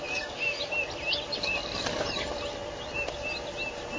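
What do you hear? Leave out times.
Many small birds chirping and calling over one another: quick short notes and a repeated little arched call, against a faint steady hum in the background.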